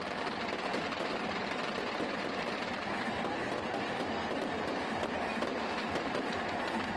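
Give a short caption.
Stadium fireworks and pyrotechnic fountains crackling continuously, a dense stream of rapid pops and sizzle with no pause.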